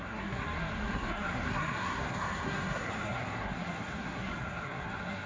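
A modern low-floor electric tram passing close by on street rails: a steady rolling rumble with a faint high whine, easing off slightly near the end.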